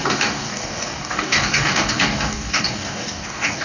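Water spurting and splashing out of a tanker's discharge pipeline onto wet ground as the line is flushed, with irregular spatters that are heaviest in the middle.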